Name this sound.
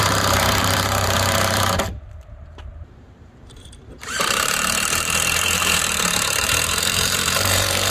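machine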